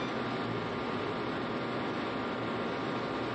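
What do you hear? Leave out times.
A steady, even hiss with a faint hum, unchanging throughout.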